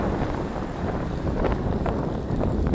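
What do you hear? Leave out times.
Heavy wind rush buffeting the microphone of a camera on a road bike riding at speed. It stays loud and unbroken, a low rumbling rush.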